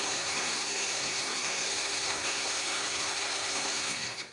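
Countertop blender running at full speed, grinding shallots, garlic, candlenuts and peppercorns with a little liquid into a spice paste. Near the end the motor winds down and stops.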